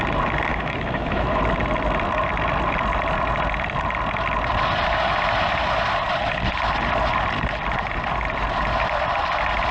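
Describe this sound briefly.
A vehicle's engine running steadily as it rides along a trail, under a low rumble.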